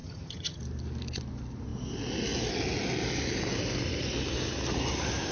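Remote-canister camping gas stove being turned on and lit: three sharp clicks, then a steady hiss of the gas burner starting about two seconds in.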